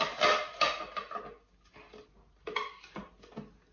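Clear acrylic Smart Store fridge organizer box and its lid being handled, clicking and knocking together in short runs. The loudest clatter comes about half a second in, and a few lighter clicks follow near three seconds.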